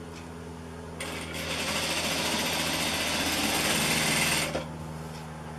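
Electric sewing machine stitching a strip of fabric in one continuous run of about three and a half seconds, starting about a second in and stopping near the end. A steady low hum lies underneath throughout.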